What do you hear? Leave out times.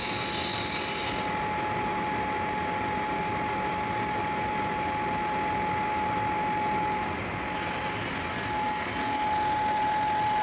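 Metal lathe running with a steady whine while its cutting tool turns down a metal rod.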